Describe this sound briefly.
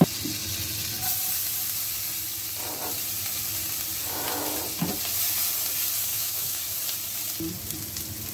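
Food sizzling as it fries in a pan, a steady hiss.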